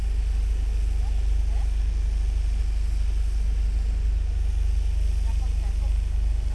Dieselstr., Neukölln, Berlin - A100 construction works
excavator drone, construction works for the A100 Autobahn
(SD702, DPA4060)
Berlin, Germany, June 2015